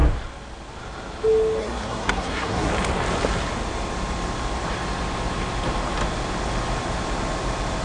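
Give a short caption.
Electric motor of a 2016 Ford Explorer's panoramic-roof power sunshade running steadily as the shade slides open, with a faint steady whine.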